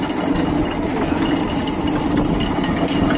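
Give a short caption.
Motor-driven sugarcane juice crusher running with a steady hum, its flywheel turning.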